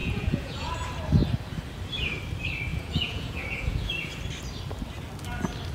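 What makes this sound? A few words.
animal chirps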